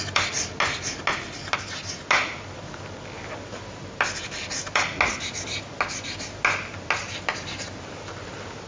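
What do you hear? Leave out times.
Chalk writing on a chalkboard: quick taps and short scratches of the chalk as letters are formed. It comes in three bursts with short pauses between them.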